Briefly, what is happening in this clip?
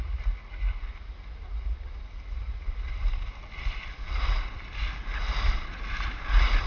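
Wind buffeting the microphone of a moving action camera, a heavy low rumble, with the hiss and scrape of edges on packed snow during a downhill ski-run descent.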